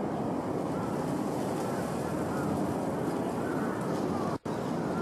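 Steady outdoor background noise with faint short chirping calls now and then; the sound cuts out for an instant about four and a half seconds in.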